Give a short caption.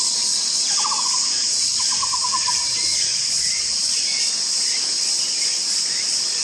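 Taiwan barbet calling.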